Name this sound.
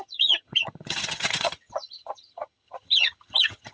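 chicken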